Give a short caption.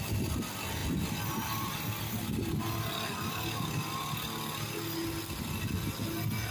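Echo PE-2620 straight-shaft edger's small two-stroke engine running steadily, with irregular louder bursts of noise.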